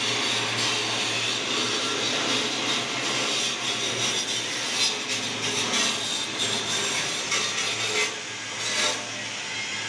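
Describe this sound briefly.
Steady hissing and crackling of argon-shielded MIG welding on an aluminium boat hull, over a low steady electrical hum.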